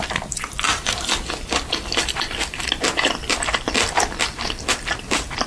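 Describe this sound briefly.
Close-miked chewing and crunching of mouthfuls of bibimbap mixed with raw spring cabbage geotjeori and julienned radish salad: irregular wet crunches.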